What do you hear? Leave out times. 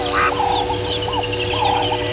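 Several wild birds calling together, with high, quick descending trills.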